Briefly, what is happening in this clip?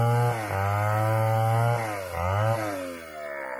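Two-stroke chainsaw revving.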